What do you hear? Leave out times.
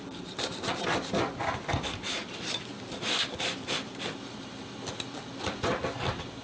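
Hands handling a baked tart in its fluted metal tart tin, with a wire rack, on a wooden board.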